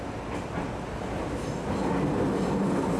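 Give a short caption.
JR 209 series 3100-subseries EMU's GTO-thyristor VVVF inverter and MT68 traction motors, heard from inside the car as the train accelerates: several whines one after another, each climbing in pitch.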